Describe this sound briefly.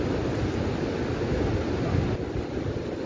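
Steady rush of flowing stream water, an even noise with no breaks.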